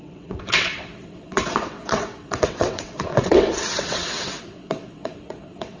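Handling noise: a series of sharp clicks and knocks, then a short rustle about three and a half seconds in, followed by a few lighter ticks.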